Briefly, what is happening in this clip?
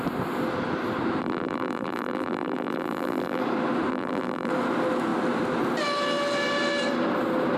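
VL80K electric locomotive hauling a freight train past, its steady running noise and hum slowly growing louder as it comes closer.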